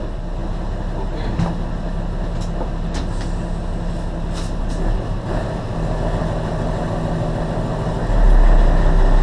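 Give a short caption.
Mercedes truck's diesel engine idling, heard from inside the cab.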